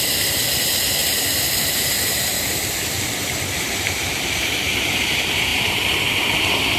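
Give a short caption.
Steady rush of water from a small waterfall pouring into a pond.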